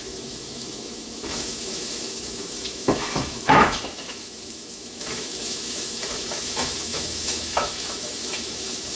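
Chopped orange and red bell peppers sizzling in butter in a frying pan, with a sharp clatter about three and a half seconds in. A wooden spoon stirs and taps in the pan near the end.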